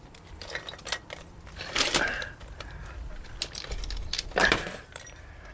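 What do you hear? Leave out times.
Wood chips rattling and clinking as handfuls are dropped into the stainless steel chip canister of a Smokai smoke generator, in several separate bursts.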